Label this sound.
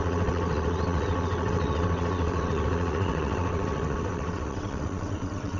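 insects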